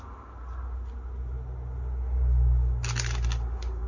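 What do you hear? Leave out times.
Multimeter test leads and plastic probes being handled.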